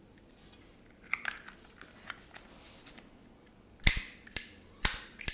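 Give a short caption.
Zippo lighter's hinged metal lid flipped open and snapped shut over and over.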